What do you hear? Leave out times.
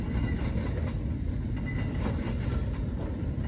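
Grain hopper wagons of a freight train rolling past at close range: a steady rumble with the clatter of wheels over the rails.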